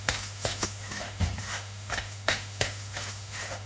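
Metal spoon stirring thick mushroom gravy in a non-stick frying pan: irregular scrapes and knocks against the pan, a few a second, over a steady low hum.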